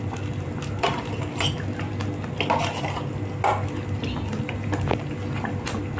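Steel spoon and ladle clinking lightly against a cooking pan while dry fruits are spooned into thick kheer. A handful of faint, scattered taps, the sharpest about three and a half seconds in.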